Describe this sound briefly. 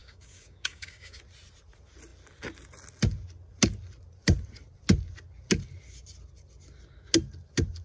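A wooden stick being knocked to drive it tightly into the hollow handle of a small steel survival shovel.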